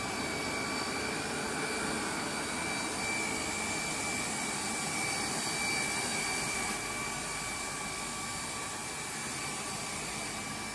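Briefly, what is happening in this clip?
Breathable PE film cast extrusion line running: a steady industrial din of motors and drives, with a constant high-pitched whine over it.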